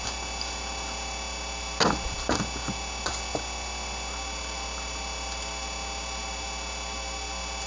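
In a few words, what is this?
shoe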